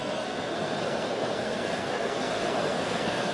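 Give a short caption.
Ocean surf: a continuous wash of breaking waves, steady, with gentle slow rises and falls in level and no single crash standing out.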